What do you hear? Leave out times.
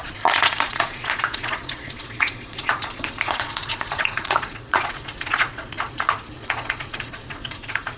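Basil leaves deep-frying in a small pot of hot oil: a continuous crackling sizzle full of sharp pops, with metal tongs clicking against the pot.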